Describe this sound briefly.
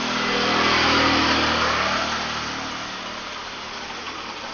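A motor vehicle passing by on the road.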